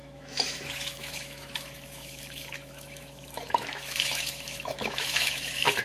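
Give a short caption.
Chicken broth pouring from a carton's spout into a slow cooker full of diced potatoes and corn, splashing onto the vegetables.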